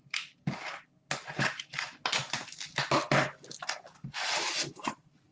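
Cardboard shipping case handled and opened by hand: a quick string of rustles, knocks and scrapes as the flaps are pulled open and the boxes inside are shifted, with one longer rasping scrape about four seconds in.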